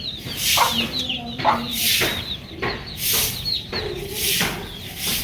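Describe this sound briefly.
Chickens: chicks peeping in short high chirps, with a hen clucking low now and then.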